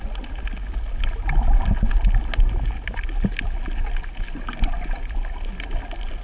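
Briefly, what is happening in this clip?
Underwater sound picked up through a camera housing in the sea: water moving and gurgling.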